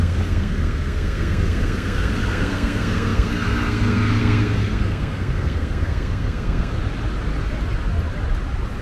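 Steady low rumble of distant traffic. An engine passes, its sound swelling and fading away between about one and a half and five and a half seconds in.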